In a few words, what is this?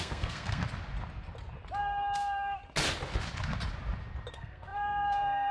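artillery gun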